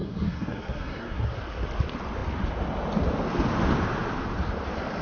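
Sea surf washing in, swelling to a peak about two-thirds of the way through and then easing off, with wind rumbling on the microphone.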